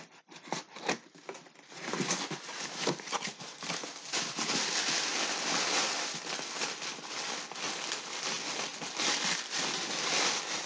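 Cardboard parcel being opened and rummaged through. A run of separate clicks and crackles gives way, about two seconds in, to dense crinkling and rustling of the packing, which dies down near the end.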